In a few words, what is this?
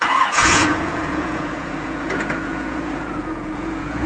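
car engine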